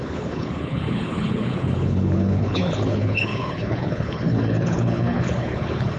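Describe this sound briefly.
Road traffic passing close by on a busy street: motorcycle and car engines rising and fading as they go past, over steady tyre noise.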